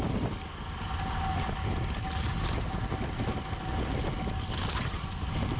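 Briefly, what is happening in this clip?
Wind buffeting a bike-mounted action camera's microphone while racing on a road bike.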